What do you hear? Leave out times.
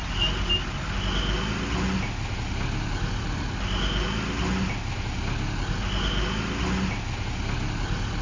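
Heavy construction machinery's diesel engine running steadily.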